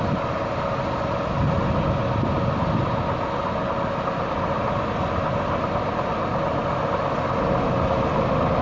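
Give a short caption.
Shantui DH17C2 crawler bulldozer's diesel engine running under load as it pushes dirt, a steady whine over a low rumble.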